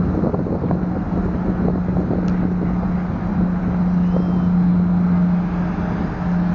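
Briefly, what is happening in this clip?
Wind rumbling on the microphone over a steady engine hum.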